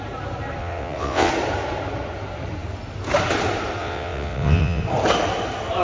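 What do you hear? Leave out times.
Squash rally: repeated sharp knocks of rackets striking the ball and the ball hitting the court walls.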